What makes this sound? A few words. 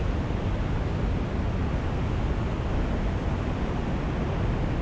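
river rapids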